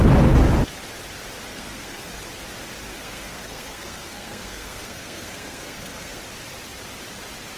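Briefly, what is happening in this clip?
Thunderstorm.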